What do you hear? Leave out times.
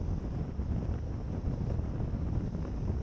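Steady rumble of a car driving on a wet, slushy motorway, with wind buffeting the microphone and tyre and road noise underneath.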